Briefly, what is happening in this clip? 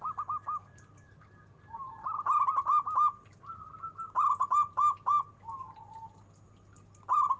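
Zebra dove (perkutut) cooing.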